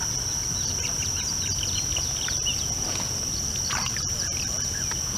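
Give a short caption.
Steady, high-pitched insect drone with scattered bird chirps over it.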